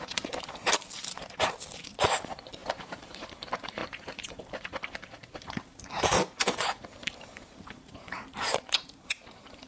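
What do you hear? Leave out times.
Close-miked eating of whole cooked red shrimp: shells cracking and peeling, biting, crunching and chewing. It comes in irregular clusters of sharp crackles with quieter handling between.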